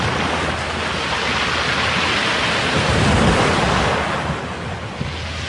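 Sea waves breaking and washing up over a pebble beach, a steady hiss of surf that swells to its loudest about three seconds in and then draws back.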